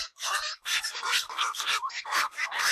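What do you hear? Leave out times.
Black-crowned night herons giving harsh, croaking calls in a rapid, nearly unbroken series of short calls that overlap one another.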